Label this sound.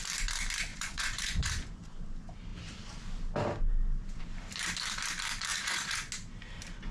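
pepper mill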